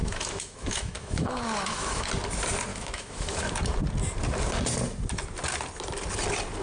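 Plastic clicking, knocking and rattling of a toy Nerf dart blaster with a rotating barrel being handled and turned over in a child's hands, in many irregular short clicks.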